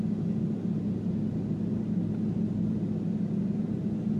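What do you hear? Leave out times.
Steady cabin noise of a jet airliner in the climb after take-off: the engines' drone and rushing air, with a low steady hum.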